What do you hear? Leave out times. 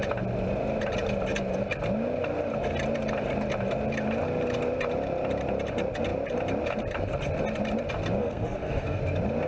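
Off-road race vehicle's engine heard from inside the cockpit, revving up and falling back again and again as it is driven hard over rough desert track, with knocks and rattles from the chassis throughout.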